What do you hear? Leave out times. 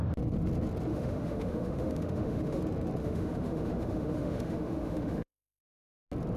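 Steady low road rumble of a car heard from inside the cabin, broken by an edit and a brief dropout.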